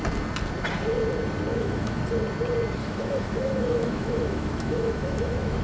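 A pigeon cooing, repeating short low coos in little groups. A few faint clicks come before the cooing starts.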